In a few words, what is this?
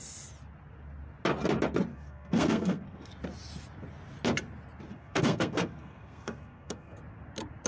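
pliers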